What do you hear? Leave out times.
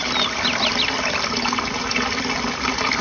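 Water from a stone roadside fountain's spout trickling steadily into its trough, with small birds chirping now and then.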